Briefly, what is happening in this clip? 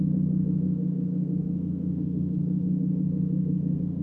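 Volvo S60R's turbocharged five-cylinder engine idling with a loud, throaty exhaust note through a Dynomax Bullet resonator and no muffler, heard from inside the cabin.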